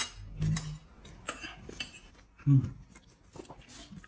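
People eating steamed buns: scattered small clicks and chewing mouth sounds, with two short low hums about a second in and past the middle.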